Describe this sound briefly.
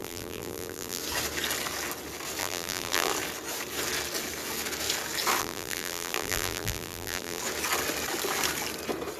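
Hands working wet sand-and-cement chunks in a tub of muddy water: water sloshing and splashing, a metal bowl scraping and dipping, and wet sand being squeezed and crumbled.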